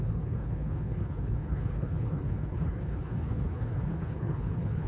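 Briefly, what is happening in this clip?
Steady in-cabin road and engine rumble of a car cruising on a dual carriageway.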